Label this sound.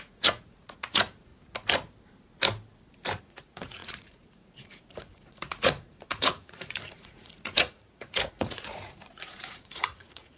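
slime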